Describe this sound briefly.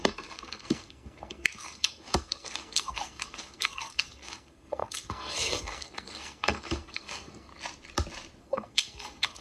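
Close-miked eating of pickled mud snails: irregular sucking, biting and crunching, with small clicks of a metal spoon against the jar.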